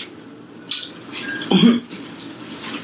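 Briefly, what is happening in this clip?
Eating sounds of a person chewing a fried egg roll: scattered sharp mouth clicks and smacks.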